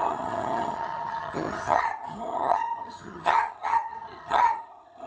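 Small dog barking repeatedly: a run of about five sharp barks from about two seconds in.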